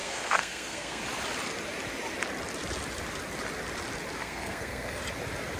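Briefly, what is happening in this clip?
Rushing water of a muddy runoff stream beside a dirt track: a steady wash.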